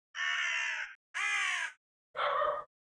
Sound effects > Animals
Dogs Cats Crows
A collection of cat, dog and crow sounds, 2 each, starting at full second intervals. In theory a useful sound resource. Practically daft, considering how much more practical it is to have each sound as a separate upload. Sounds used originally are from the uploads: